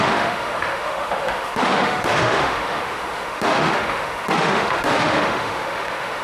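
Aerial fireworks shells bursting overhead: six sharp bangs at uneven intervals, each trailing off over about a second.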